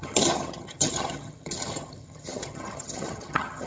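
Footsteps crunching on a gravel-covered mine floor, one step about every two-thirds of a second.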